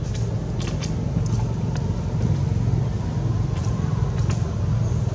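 Steady low outdoor rumble with a few faint, short ticks; no monkey calls.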